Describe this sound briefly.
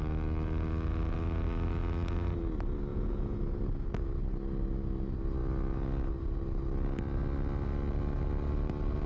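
Yamaha R15M's 155 cc single-cylinder engine through an SC Project full-system exhaust, running hard under acceleration at highway speed. The exhaust note climbs steadily in pitch.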